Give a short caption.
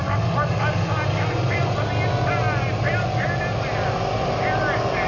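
A field of pure stock race cars running laps together, their engines a steady drone. People are talking close by.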